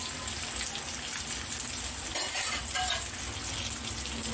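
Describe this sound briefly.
Masala-coated rohu fish pieces shallow-frying in oil in a nonstick pan, a steady sizzle. A metal spatula and spoon scrape and clink against the pan at intervals as the pieces are turned.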